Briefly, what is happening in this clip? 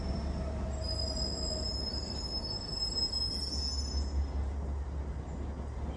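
Subway track geometry work train moving slowly along the track, a steady low rumble with clicks of the wheels over rail joints.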